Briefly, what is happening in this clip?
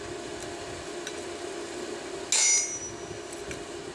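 Hand hammer striking a chisel held on a steel bar on the anvil.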